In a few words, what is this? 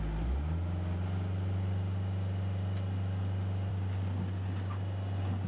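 skid steer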